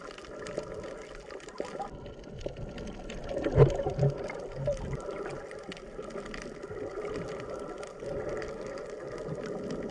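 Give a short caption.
Muffled water sloshing and bubbling around a camera in the sea.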